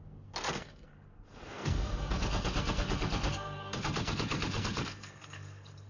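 Heavy machine gun on the remote weapon station of a Milrem THeMIS robotic vehicle firing two rapid bursts of automatic fire, the first about two seconds in and lasting over a second and a half, the second about four seconds in and a little shorter.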